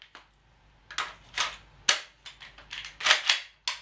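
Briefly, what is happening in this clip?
Gas blowback airsoft SCAR rifle firing on full auto in short, irregular bursts of sharp cracks, the bolt cycling with each shot.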